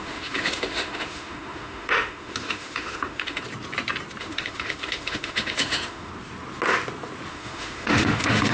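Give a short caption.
Rusty steel drum brake parts clinking and clanking as the assembly is taken apart by hand on a workbench.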